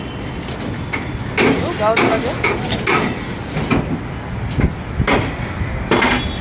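Hammer striking metal: several sharp, irregular blows, some with a short ring, on a building site where aluminium formwork is being fitted.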